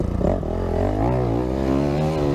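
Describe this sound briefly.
Christini Honda CRF250X dirt bike's single-cylinder four-stroke engine revving up and down while being ridden, its pitch rising and falling again and again.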